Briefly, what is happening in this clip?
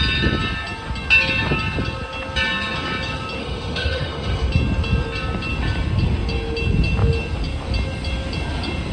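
The chime steam whistle of the 1873 Mason Bogie steam locomotive Torch Lake, a chord of several tones.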